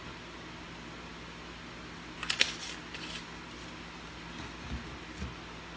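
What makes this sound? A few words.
spice shaker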